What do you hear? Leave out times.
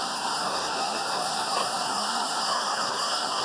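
Handheld gas torch burning with a steady hiss, its flame heating a steel high-pressure diesel fuel line for silver brazing.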